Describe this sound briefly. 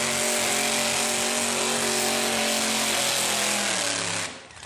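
Burnout car's engine held at high revs as its rear tyres spin and smoke, with a thick hiss over the engine note.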